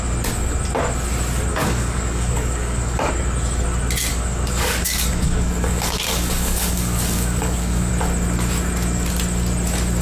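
Trading-card handling on a tabletop: a few sharp clicks and taps of a hard plastic card holder and card boxes in the first few seconds, then brief crinkly rustles of a plastic pack wrapper. A low steady hum runs underneath.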